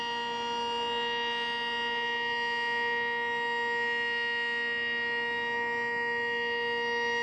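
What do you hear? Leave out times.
Sentry 15V2T two-tone outdoor warning siren sounding a steady, unchanging tone, its pitch holding level throughout.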